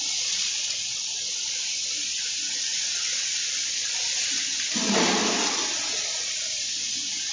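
Steady, loud hiss and sizzle of electric arc welding on steel beams, with a brief lower rush about four and a half seconds in.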